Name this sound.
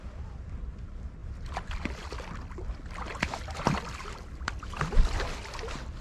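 water splashing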